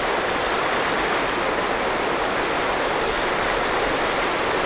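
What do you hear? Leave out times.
Steady rush of a mountain creek running over rocks in shallow rapids.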